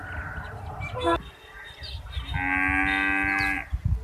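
A cow mooing once, one steady call about a second and a half long that starts past the middle, preceded about a second in by a short rising chirp. Low rumble on the microphone runs underneath.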